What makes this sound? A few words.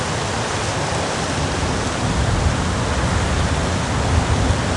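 wind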